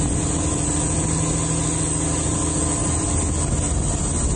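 Fishing boat's engine running steadily under way, with a thin steady high-pitched whine above it. It cuts off suddenly near the end.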